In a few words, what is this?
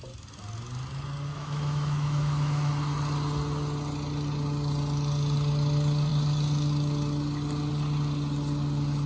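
horse hooves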